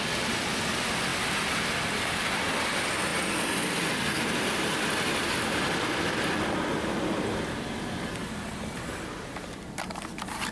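Automatic car wash spray arch drenching the car, heard from inside the cabin: a rush of water on the body and glass that swells to its loudest about three and a half seconds in and then fades, during what the riders take for the clear coat stage. A few light clicks near the end.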